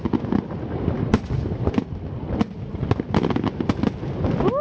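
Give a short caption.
Dense fireworks display: aerial shells bursting in rapid, continual bangs and crackles.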